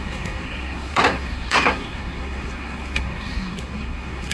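Two short scraping noises about half a second apart, the second a little longer, over a low steady hum.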